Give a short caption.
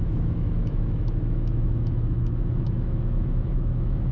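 The four-cylinder turbodiesel of a 2021 VW Passat 2.0 TDI (122 hp), heard from inside the cabin as the car accelerates through the gears.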